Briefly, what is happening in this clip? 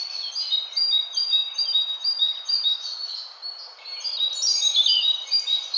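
Birdsong.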